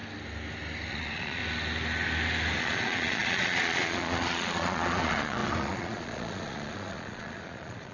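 A vehicle passing by: its engine and road noise swell to the loudest point about four seconds in, then fade away. A cat starts to meow right at the end.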